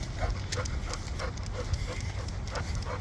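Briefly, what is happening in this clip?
Footsteps of a walker and a leashed dog on a concrete sidewalk.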